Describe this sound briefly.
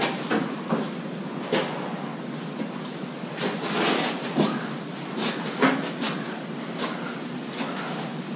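Work sounds from brushing an epoxy fill coat onto a wooden kayak deck: irregular short swishes, taps and scrapes of the brush and mixing pot.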